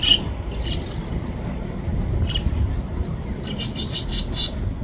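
Budgerigars chirping: short, high chirps now and then, a quick run of them about three and a half seconds in and another near the end, over a steady low rumble.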